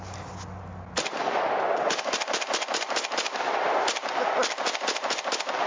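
Arsenal SAM7SF semi-automatic AK rifle in 7.62×39 firing a fast string of shots that starts about a second in, several shots a second.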